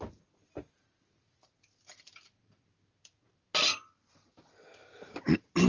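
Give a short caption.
Wood fire crackling in a small wood-burning stove, with scattered sharp pops.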